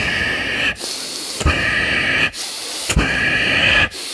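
A man's deep, full chest breaths, in and out one after another, each a loud rushing hiss close on a headset microphone, about six in a row. This is the forced full inhale and full exhale of a deep-breathing yoga exercise.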